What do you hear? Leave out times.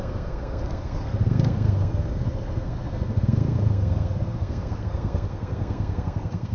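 Motorcycle engine running under way, heard from the bike itself.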